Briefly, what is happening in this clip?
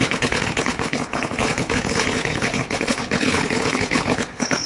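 Fireworks display: a dense, steady hiss of ground fountains shot through with crackling.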